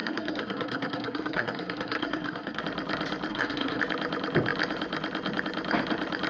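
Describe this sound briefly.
Small model oscillating-cylinder engine running fast with an even mechanical clatter.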